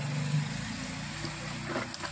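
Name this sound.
engine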